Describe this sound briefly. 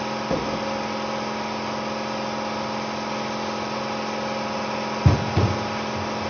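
A steady machine hum runs throughout.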